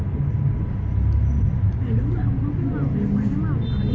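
A steady low rumble of background noise, with faint voices talking quietly in the second half.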